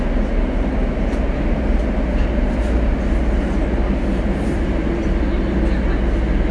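Running noise heard inside a Tokyo Metro Marunouchi Line 02 series subway car under way: a loud, steady rumble of wheels and running gear.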